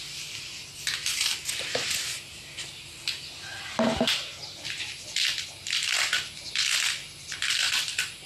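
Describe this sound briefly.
A hand rubbing and tossing a dry mix of chopped walnuts and herbs on a wooden board.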